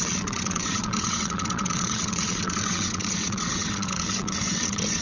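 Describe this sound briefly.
Evinrude E-TEC 175 two-stroke outboard idling with a steady low hum.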